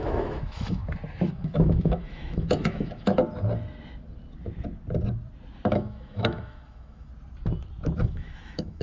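Adjustable wrench clicking and scraping against a brass ball valve and its fittings as they are turned tight onto a PVC tee: a run of short, irregular clicks and knocks.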